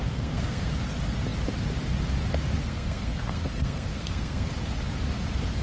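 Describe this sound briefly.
Steady rain falling.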